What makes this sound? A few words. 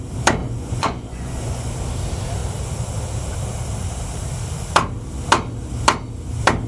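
hammer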